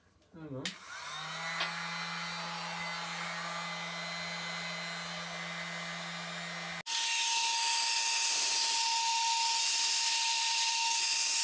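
Handheld electric heat gun running, a steady whir of its fan motor with a low hum, blowing hot air onto a rubber motorcycle handgrip. About six and a half seconds in it turns suddenly louder, a rush of air with a steady whistle.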